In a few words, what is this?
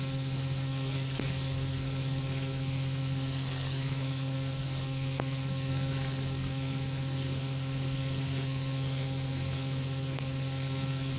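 electrical hum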